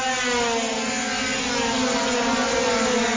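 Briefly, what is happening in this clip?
A pack of racing scooters' small two-stroke engines running at high revs as they lap past, several engines at once, their pitch sweeping up and down as each one passes.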